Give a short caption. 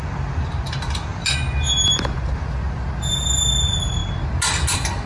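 Steady low outdoor rumble.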